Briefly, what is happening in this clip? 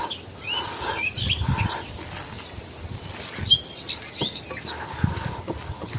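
Hands squeezing and kneading a raw meat-and-vegetable stuffing in a glass bowl, giving soft irregular squelches. Birds chirp in the background.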